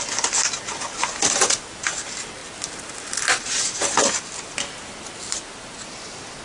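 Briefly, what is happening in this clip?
Light rustles and scattered sharp clicks and taps of paper and small craft pieces being handled on a cutting mat.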